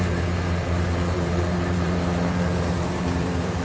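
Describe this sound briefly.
John Deere 2025R compact tractor's three-cylinder diesel engine running under load, driving a Frontier GM1072 finish mower through tall grass.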